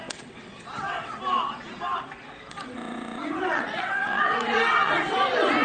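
Several people at the sideline of a football match calling out and talking over one another, getting louder through the second half. A single sharp knock comes just after the start, and a short buzzing tone about three seconds in.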